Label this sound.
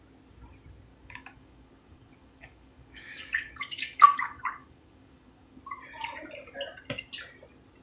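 pouring milk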